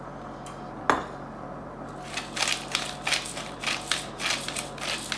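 Pepper mill grinding pepper over a pot of potatoes: a run of quick, irregular grinding strokes that starts about two seconds in, after a single sharp knock about a second in.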